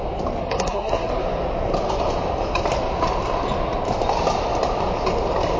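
Pickleball paddles hitting plastic balls on several courts: many sharp, irregular pops over the steady din of a large indoor hall.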